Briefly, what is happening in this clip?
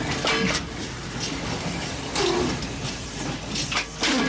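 Metal clanking from freight wagons and their couplings during shunting: several sharp knocks over a steady low rumble.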